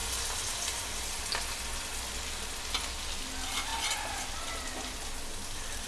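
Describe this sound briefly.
Batter-coated cauliflower florets deep-frying in hot sunflower oil.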